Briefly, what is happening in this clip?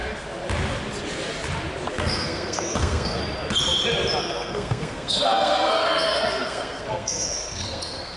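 Basketball game play in a large echoing gym: the ball bouncing on the hardwood floor, short high squeaks of shoes on the court, and players calling out.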